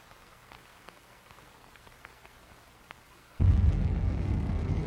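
A faint low hum, then a sudden deep rumbling boom about three and a half seconds in that carries on strongly.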